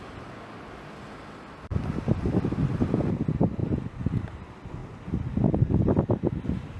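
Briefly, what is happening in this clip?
Outdoor wind buffeting the camera microphone.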